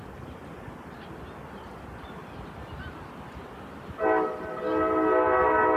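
Multi-tone train horn on the leading NJ Transit Multilevel cab car: a short blast about four and a half seconds in, then a long steady blast, sounded as the train nears a road grade crossing. Before the horn, only faint outdoor background.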